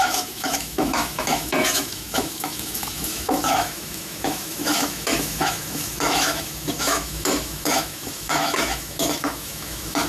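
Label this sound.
stirring pan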